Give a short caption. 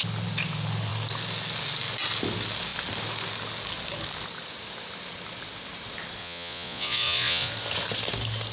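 A ladle stirs thick dal-and-tomato soup in a steel pot, with small scrapes and clinks.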